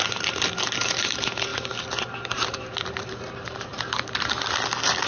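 Plastic cracker wrapper crinkling as it is handled: a fast, irregular run of small crackles.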